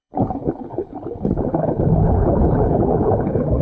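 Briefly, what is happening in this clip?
River current rushing and gurgling, heard underwater through a GoPro's waterproof housing.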